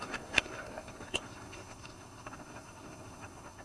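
Light metallic clicks of an Allen key turning screws in the aluminium extrusion frame of a laser engraver: a few sharp clicks in the first second and a half, then fainter ticking.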